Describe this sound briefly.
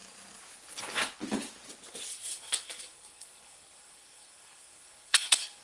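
Siberian cat purring softly.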